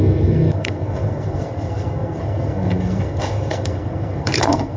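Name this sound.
countertop knock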